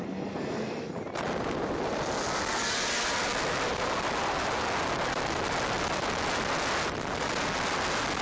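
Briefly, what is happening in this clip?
Turbocharged flat-four of a GC8 Subaru Impreza WRX STI accelerating hard. Its revs are held high.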